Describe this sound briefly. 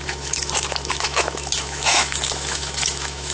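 Close-miked eating sounds of a person biting and chewing soft braised goat leg meat and skin.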